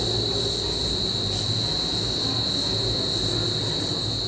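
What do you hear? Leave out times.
A faint, steady high-pitched whine that holds one pitch throughout, over a faint low hum.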